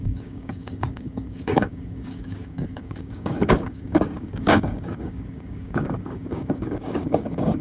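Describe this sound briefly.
Scattered clicks, taps and light scraping of 3D-printed plastic lock parts being handled: white pegs pushed into the holes of red wheel discs and the discs set onto the frame.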